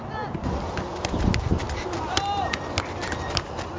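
Indistinct voices calling across an open field, with the scattered short taps and footfalls of players running on grass.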